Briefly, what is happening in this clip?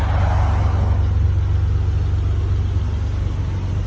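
Nissan Skyline R32 GT-R's RB26DETT twin-turbo straight-six idling steadily through an HKS cutback exhaust, a low even hum.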